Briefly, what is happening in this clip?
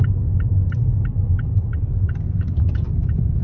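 Car interior road noise: a steady low rumble from the moving car, with a few sharp clicks.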